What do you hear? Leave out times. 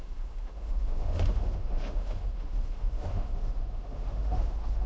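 A vehicle driving slowly over a rough gravel road, heard from inside the cabin: a steady low rumble with irregular knocks and rattles as the tyres hit bumps and stones.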